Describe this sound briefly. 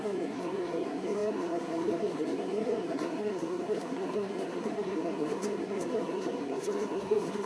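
Ink pen scratching across paper in many short strokes as line art is hatched in, over a steady low background hum.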